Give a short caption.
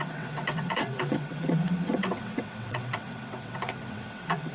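Irregular light clicks and taps of hands and a small tool working at the metal cover of a show laser projector, unfastening it to open the case.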